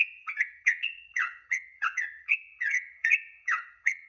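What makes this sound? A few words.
bulbul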